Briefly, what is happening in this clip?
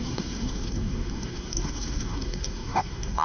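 Common toads in a mating tangle giving short, croaking calls, about fifteen of them scattered irregularly and often in quick pairs or threes. These are the release calls that males give when clasped by another male.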